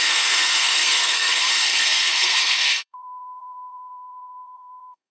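Loud television static hiss for about three seconds, cutting off abruptly to a steady colour-bars test tone, a single high beep held for about two seconds, then a brief scratchy burst near the end.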